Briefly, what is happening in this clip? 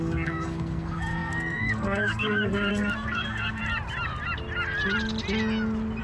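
A flock of geese honking, many short calls overlapping in two spells of clamour. Steady held low tones run underneath throughout.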